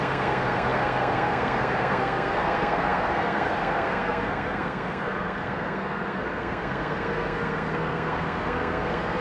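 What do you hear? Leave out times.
Car driving on city roads.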